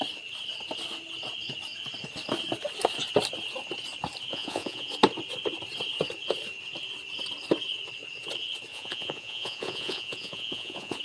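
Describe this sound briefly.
Insects chirping in a steady, fast-pulsing trill, with irregular light taps and knocks over it from a newborn piglet's trotters on a wooden board as it is handled.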